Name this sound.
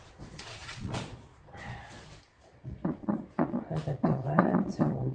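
voice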